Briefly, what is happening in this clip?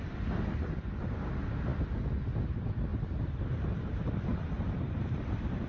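Heavy wind buffeting on the microphone of a camera moving at cycling speed, a steady low rush.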